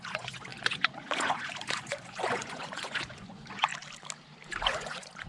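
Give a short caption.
Kayak paddle strokes: a double-bladed paddle dipping into the water again and again, with splashes and drips trickling off the blades.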